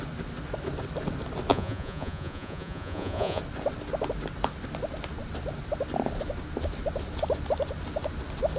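Domestic guinea pigs making a run of soft, short squeaks, a few a second, that grow more frequent from about halfway through. A single light knock comes a little after a second in.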